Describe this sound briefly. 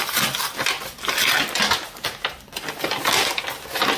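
A parcel being unwrapped by hand: packaging rustling and crinkling in quick, irregular crackles.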